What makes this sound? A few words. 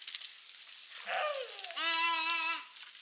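sheep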